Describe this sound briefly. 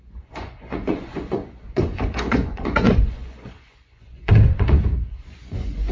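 Rustling and a series of knocks and thumps as a fitted sheet is pulled and tucked around a mattress.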